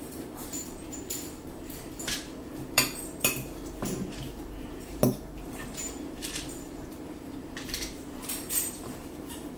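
Metal fork clinking and scraping against a salad bowl while spinach salad is forked up. It comes as scattered short clicks, with a few louder ones.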